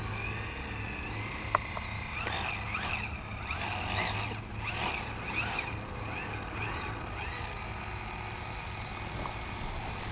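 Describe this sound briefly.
Small brushed electric motor of a radio-controlled Cub floatplane taxiing on water.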